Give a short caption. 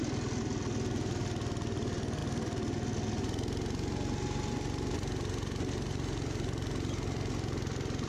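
Kohler K241 10 hp single-cylinder engine of a 1972 Gravely Commercial 10A running steadily under load, driving the front-mounted snow blower as it throws snow.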